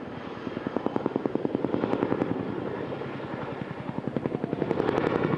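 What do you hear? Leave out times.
CH-47 Chinook tandem-rotor helicopter flying overhead: the rapid, rhythmic beating of its two rotors with a high turbine whine that slides down in pitch.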